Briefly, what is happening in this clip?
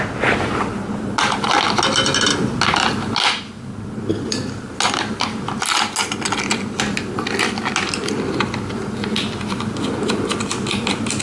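Handling noise from the battery compartment in the grip of a Braun Nizo 156 XL Super 8 camera.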